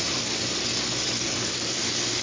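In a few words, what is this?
frying food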